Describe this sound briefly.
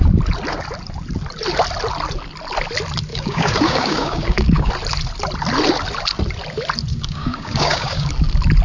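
Kayak paddle dipping and pulling through calm water in an irregular run of strokes, with splashes and drips from the blades.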